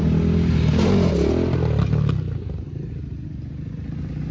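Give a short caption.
Electric dirt bike being ridden.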